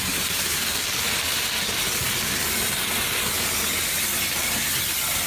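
Shotcrete nozzle spraying concrete with compressed air: a steady hiss.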